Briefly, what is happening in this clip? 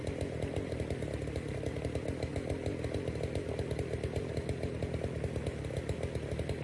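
Forest Master electric log splitter's motor and hydraulic pump running steadily with a fast even pulse.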